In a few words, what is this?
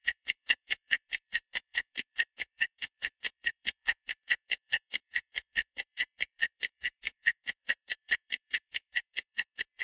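timer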